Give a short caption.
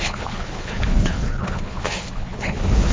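A soft makeup brush swept repeatedly over a microphone up close, making an irregular rustling swish with dull low rumbles.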